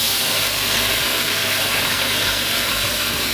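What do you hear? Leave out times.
Beaten egg frying in hot oil in a wok.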